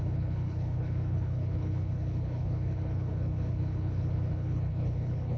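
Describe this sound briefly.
Backup generator running steadily, heard indoors as a constant low engine hum during a power outage.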